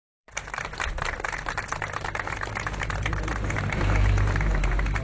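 A small crowd clapping, starting just under half a second in after a brief silence and going on steadily, over a low steady rumble.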